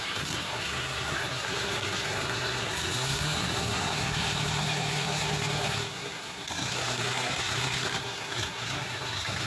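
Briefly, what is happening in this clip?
John Deere tractor's diesel engine pulling a trailer loaded with soil through loose ground.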